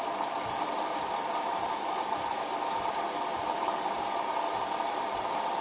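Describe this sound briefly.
Hoover Optima washing machine filling with water for its prewash: a steady rush of water through the inlet valve and detergent drawer.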